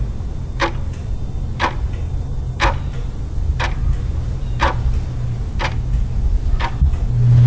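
A clock ticking softly and evenly, one tick a second, eight ticks in all, over a faint low hum.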